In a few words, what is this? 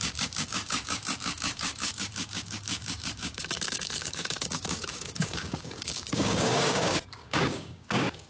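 spray bottle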